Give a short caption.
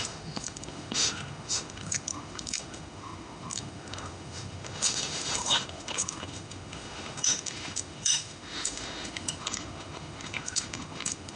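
Close-up chewing and mouth sounds of someone eating a chewy cassava cake with a sweet coconut (bukayo) filling: short, sharp wet clicks and smacks at irregular intervals, with now and then a fork clicking on a glass plate.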